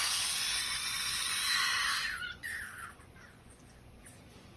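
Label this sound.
balloon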